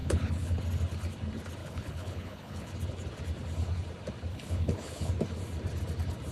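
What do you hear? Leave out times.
Stylus nib on a Wacom Cintiq 24 Pro pen display, scratching and tapping across the screen in short drawing strokes: a continuous run of small scrapes and ticks.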